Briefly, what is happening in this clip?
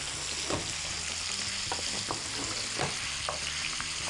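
Chicken livers and bacon sizzling in butter in a frying pan over high heat.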